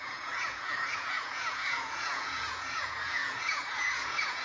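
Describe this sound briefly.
Dense chorus of many birds calling at once: overlapping squawks, chirps and short squealing notes, unbroken and steady in loudness.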